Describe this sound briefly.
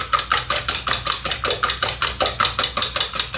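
Eggs being beaten by hand in a mixing bowl.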